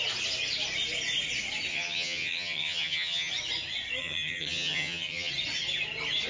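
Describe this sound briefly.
A chorus of many caged green leafbirds (cucak hijau) singing at once: a dense, unbroken stream of fast, high chirps and trills, with a few lower sliding whistled notes rising out of it, and people talking underneath.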